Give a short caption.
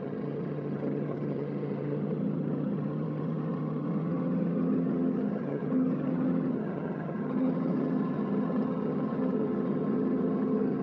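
Suzuki V-Strom 800DE's 776 cc parallel-twin engine and exhaust under way.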